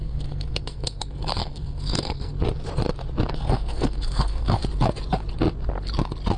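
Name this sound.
ice chewing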